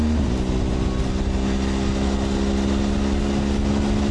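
BMW R1200GS Adventure's flat-twin boxer engine running at a steady cruising pitch, under constant wind and road noise on a wet road.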